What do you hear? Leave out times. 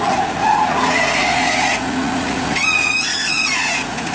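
Kobelco hydraulic excavator's diesel engine running steadily under working load, with hydraulic hiss as the machine digs and swings.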